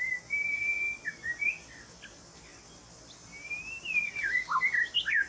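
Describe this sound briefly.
White-rumped shama (murai batu) singing.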